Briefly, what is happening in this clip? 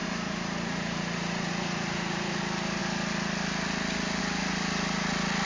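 Riding lawn mower engine running steadily as it tows a loaded firewood cart, growing louder as it comes closer.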